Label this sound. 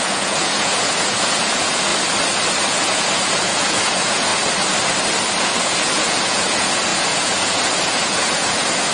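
waterfall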